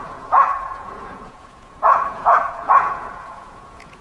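Hunting laika barking: a single bark, then three quick barks about two seconds in.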